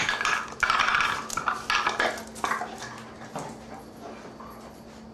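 German Shorthaired Pointer playing rough with a chew toy in a blanket: a run of loud, rough, noisy bursts through about the first three seconds, dying away after that.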